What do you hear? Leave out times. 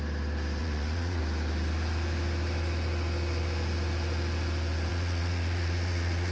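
Engine of a small canopied harbour launch running under way.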